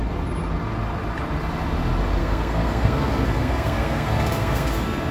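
Scania truck's diesel engine running as the truck drives past at close range, a steady low rumble that grows a little louder in the middle as it goes by.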